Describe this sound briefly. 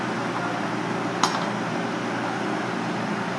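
Steady hum of a kitchen fan running.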